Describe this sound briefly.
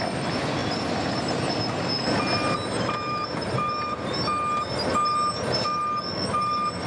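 Wirtgen W250i cold milling machine running and grinding up old asphalt: a loud, steady din of diesel engine and cutting drum, with a high whine and clanks.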